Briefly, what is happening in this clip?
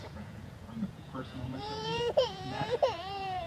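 High-pitched crying, like an infant fussing.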